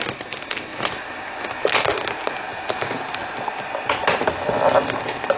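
Scattered light clicks and taps of fingers handling a clear model-train display case. Two sharper clicks come about one and a half seconds in, and a few more around three and a half seconds in.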